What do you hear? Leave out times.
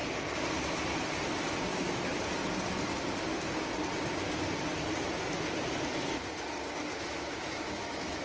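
Lionel O-gauge model trains running on three-rail track, a steady mix of motor hum and wheels rolling over the rails. The sound shifts abruptly a few times.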